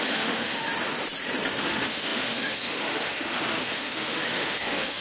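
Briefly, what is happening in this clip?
Double-stack container train's well cars rolling past at close range: a steady, loud rumble of wheels on rail with repeated clicking over the rail joints.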